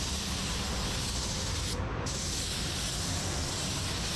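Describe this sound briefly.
Compressed-air paint spray gun hissing in long passes.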